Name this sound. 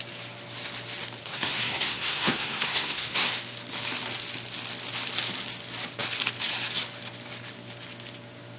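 fabric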